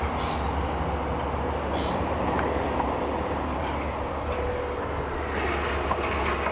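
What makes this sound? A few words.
outdoor ambience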